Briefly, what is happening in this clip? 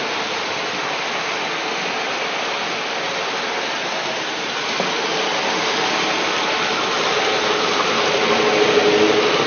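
Märklin BR 120 model electric locomotive running on model railway track, pulling freight wagons.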